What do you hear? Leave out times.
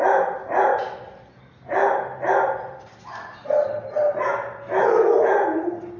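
Shelter dogs barking in a kennel room, in runs of rapid barks broken by short pauses, with a few higher-pitched yelps.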